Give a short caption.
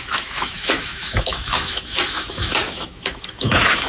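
Close-up chewing and crunching of pizza, with small wet mouth clicks.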